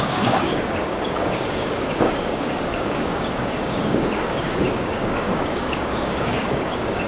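Shallow, fast river rushing over rocks: a steady rush of water.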